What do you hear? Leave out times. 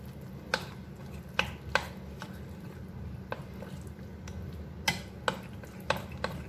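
A steel spoon stirs a thick water-chestnut-flour batter in a glass bowl, with wet mixing sounds and irregular sharp clinks as the spoon strikes the glass. A steady low hum runs underneath.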